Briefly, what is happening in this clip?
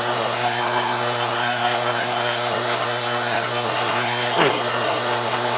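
LG microwave oven running, a steady electrical hum.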